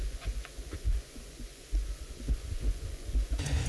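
Irregular low thumps and rumbles of microphone handling noise. Near the end a steady hiss and hum come up as a table microphone is switched on.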